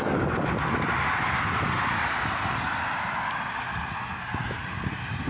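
Outdoor road-traffic noise: a steady rush that slowly fades over a few seconds, over a gusty low rumble of wind on the phone's microphone.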